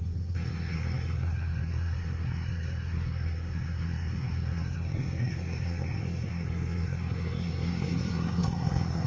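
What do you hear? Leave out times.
A vehicle engine idling with a steady low drone.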